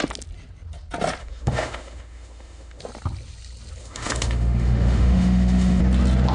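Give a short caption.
A shovel scrapes and knocks as it digs into a pile of earth and stones and drops it into a wheelbarrow.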